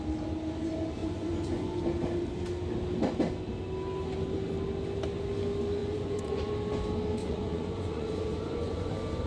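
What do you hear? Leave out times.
221 series electric multiple unit accelerating away, heard from behind the driver's cab: its traction motors and gears give a whine that rises steadily in pitch as the train gathers speed.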